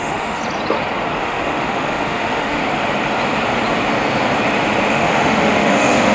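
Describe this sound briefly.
Midland Pullman High Speed Train, its Class 43 diesel power car leading, approaching along the platform: a steady diesel engine and wheel rumble that grows steadily louder as it draws nearer.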